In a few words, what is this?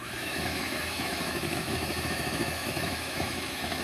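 hand mixer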